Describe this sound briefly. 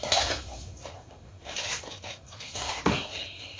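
Eating sounds: a metal spoon and chopsticks scraping and clinking in a bowl of ramen.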